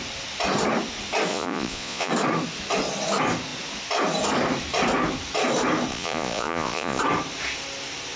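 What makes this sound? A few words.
cloth wiping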